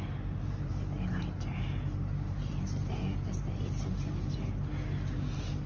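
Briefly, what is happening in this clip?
Handling noise as grosgrain ribbon and a plastic lighter are moved about on a cutting mat, with a few short sharp clicks, over a steady low hum.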